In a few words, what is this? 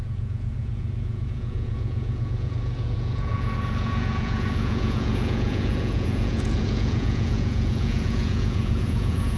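diesel locomotive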